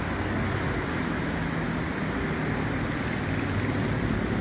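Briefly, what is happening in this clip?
Steady road traffic on a busy city avenue: engine hum and tyre noise from passing cars and buses.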